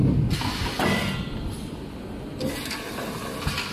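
Toilet paper rewinding and embossing machine running: steady mechanical noise broken by loud hissing rushes, the first starting suddenly, another about a second in and more from a little past two and a half seconds.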